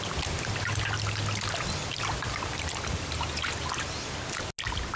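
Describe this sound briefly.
Raw beef being washed by hand in a water-filled aluminium basin: water sloshing, splashing and trickling as the meat is squeezed and turned, in many short irregular splashes.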